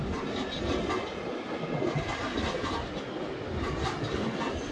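Freight train wagons rolling past, their wheels clattering over the rail joints in a steady run of clicks.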